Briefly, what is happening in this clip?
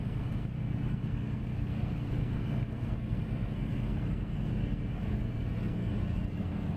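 Scania coach's diesel engine and tyre noise inside the passenger cabin near the rear, a steady low drone at constant pitch while cruising on the highway.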